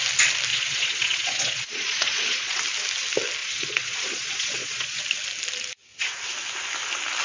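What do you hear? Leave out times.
Oil heating in a steel wok, with a faint sizzle.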